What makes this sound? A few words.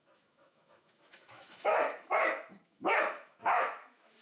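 dog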